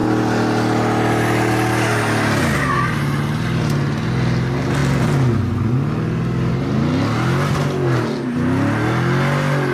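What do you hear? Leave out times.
Chevrolet Silverado V8 revving up and down over and over while doing donuts, heard from inside the cab.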